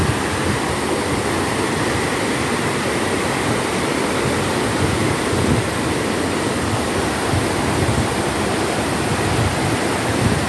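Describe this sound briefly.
Steady rush of river water spilling over small rock cascades, an even hiss with no pauses.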